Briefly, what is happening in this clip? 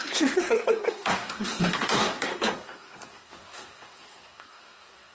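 Water poured from an electric kettle into a cup.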